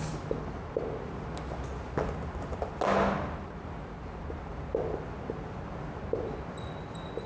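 Marker writing on a whiteboard: a string of light taps and strokes spaced irregularly, with one louder, longer noise about two and a half seconds in and a faint high squeak near the end.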